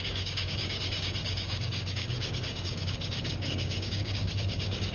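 180-grit sandpaper rubbed in quick, even back-and-forth strokes over a motorcycle's rear drum-brake shoe lining, scuffing off the shiny glaze left by riding the rear brake down a long steep hill.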